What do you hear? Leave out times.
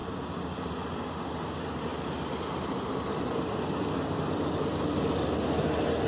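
Diesel locomotive passing close by on the station track.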